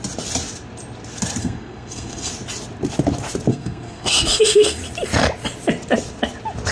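Australian Shepherd puppy and older Aussie playing: short, high whimpers and yips, with one loud burst about four seconds in, followed by several quick yips.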